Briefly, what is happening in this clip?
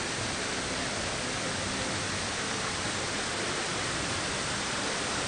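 Steady rush of fountain water splashing into a stone basin, growing slightly louder.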